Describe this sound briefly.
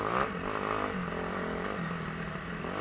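Suzuki RM-Z250's four-stroke single-cylinder engine under way on a dirt trail, its pitch rising and falling repeatedly as the throttle is worked through the gears.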